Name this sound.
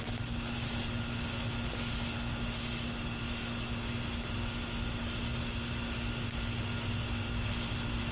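appliance hum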